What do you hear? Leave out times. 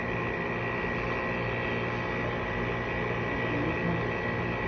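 Colloid mill running steadily while grinding lupin beans (chochos) and water into a smooth sauce: its electric motor gives a constant hum with a thin high whine above it.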